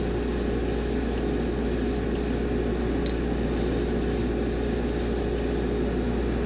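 Airbrush hissing in short on-off bursts, about two a second, as paint is sprayed onto a lure; it pauses for about a second around five and a half seconds in. Underneath runs the steady hum of a spray booth's exhaust fan.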